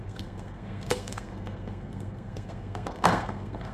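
Scissors and a taped cardboard package being handled on a desk: a few light clicks, a sharp knock about a second in and a louder knock about three seconds in.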